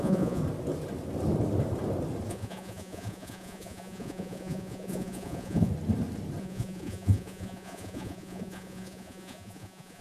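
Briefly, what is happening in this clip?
Rolling thunder over steady rain on a metal roof.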